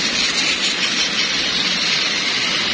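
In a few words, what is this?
toy train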